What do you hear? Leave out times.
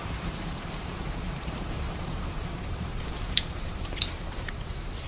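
A person tasting a dessert from a small spoon, with faint mouth and spoon clicks over a low, steady background rumble.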